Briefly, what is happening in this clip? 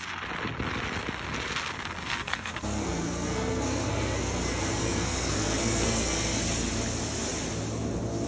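Sea-Doo Spark personal watercraft running at speed.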